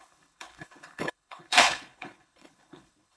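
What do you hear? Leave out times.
Scattered handling clicks and knocks as a double-barrelled shotgun is laid into a plastic gun-cleaning vise and its clamp knobs are turned.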